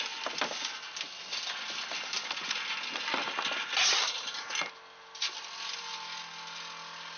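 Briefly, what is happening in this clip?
Xava Garden-Master electric vibrating soil sieve running, with stones and clods rattling and clicking on the shaking screen.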